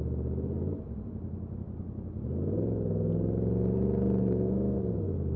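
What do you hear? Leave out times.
Yamaha FZ-10's crossplane inline-four engine pulling in short bursts of throttle between spells of idling in slow traffic.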